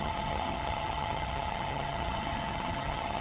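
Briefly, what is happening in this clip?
A radio-controlled model truck's simulated diesel engine idling steadily, with a few slight swells in level.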